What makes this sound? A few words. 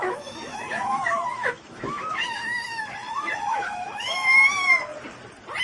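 kitten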